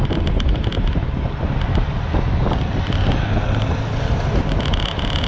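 Wind buffeting the microphone of a camera moving with a bicycle race, a steady low rumbling rush with a fainter higher whir that comes and goes.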